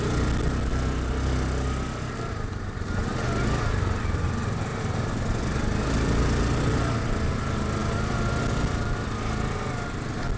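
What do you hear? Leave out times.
Quad bike (ATV) engine running close to the microphone, its pitch rising and falling as the throttle is opened and eased over rough ground.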